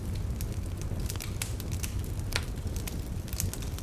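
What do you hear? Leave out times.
Wood fire crackling: irregular sharp pops and snaps over a steady low rumble, a few louder pops now and then.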